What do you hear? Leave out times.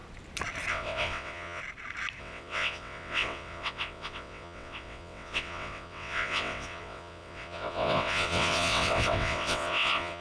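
Handling noises of fishing gear and fish on a small boat: scattered sharp clicks and brief scrapes.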